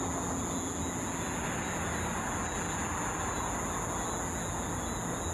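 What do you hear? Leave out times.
Boeing 747-400 airliner's four jet engines running on the runway, heard from a distance as a steady rumble and hiss, with a steady high-pitched tone above it.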